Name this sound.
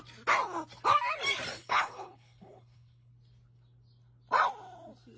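dog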